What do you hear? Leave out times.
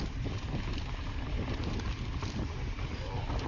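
Wind buffeting the microphone of a mountain biker's camera during a fast trail descent, mixed with the tyres and bike rattling over rough ground in many short knocks.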